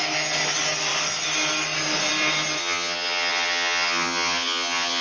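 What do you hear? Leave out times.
A handheld grinder grinding steel, its motor running in a steady whine under a harsh grinding noise.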